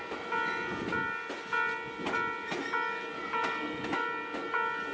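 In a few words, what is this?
level crossing bell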